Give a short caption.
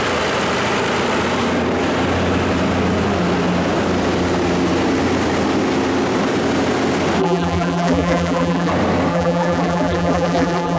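John Deere 4045HFG92 four-cylinder diesel of a Multiquip DCA-70SSJU4i generator set running steadily at its governed 1800 rpm, loaded by a load bank during a load test.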